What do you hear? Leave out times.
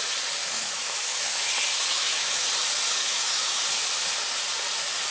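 Bone-in pork entrecote sizzling hard in hot oil with a garlic clove in a frying pan on high heat.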